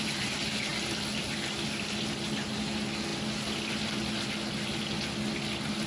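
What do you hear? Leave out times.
Soya chaap pieces sizzling as they fry in hot fat in a pan.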